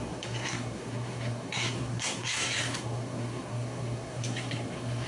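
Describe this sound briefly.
Small metal screws being turned and seated by hand in a radiator fan shroud: scattered bursts of light metallic clicking.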